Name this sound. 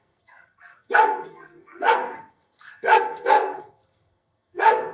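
dog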